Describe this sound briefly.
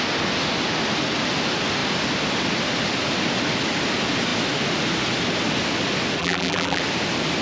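Waterfall.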